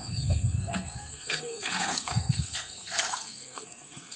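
Cow being milked by hand into a plastic can: short spurts of milk hitting the can, one after another, over a steady high hiss, with faint bird chirps near the end.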